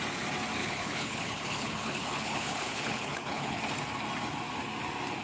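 New Holland 3510 tractor's three-cylinder diesel engine running steadily under load at working revs, driving a 10-foot rotavator whose blades churn through soil and crop stubble.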